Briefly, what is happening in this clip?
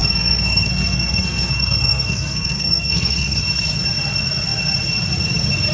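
Cicadas droning in one steady high-pitched tone, with a low rumble beneath.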